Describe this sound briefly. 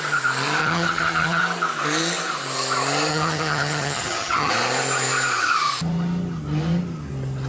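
Diesel Ram pickup doing donuts.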